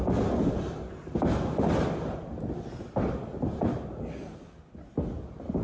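Wrestlers grappling on a ring canvas: about eight thuds and slaps of bodies and feet on the mat, coming roughly in pairs, echoing in a large hall.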